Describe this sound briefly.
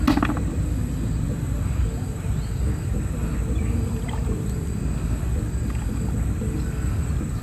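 Small splashes and knocks from bamboo tubes being handled in shallow pond water, over a steady low outdoor rumble.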